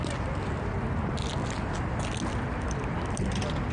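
Footsteps crunching irregularly over a steady low outdoor rumble, with a few louder thumps about three and a half seconds in.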